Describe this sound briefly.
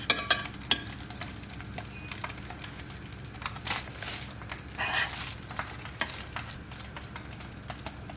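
Scattered clinks and knocks of cutlery and dishes over a steady low hum.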